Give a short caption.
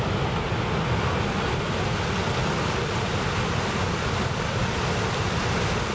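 Water rushing steadily down a rocky cascade into shallow natural pools.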